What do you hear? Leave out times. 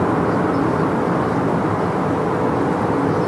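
Steady road noise inside a car's cabin at speed: tyres on asphalt and engine hum as heard by a windscreen-mounted dashcam, with a faint steady hum underneath.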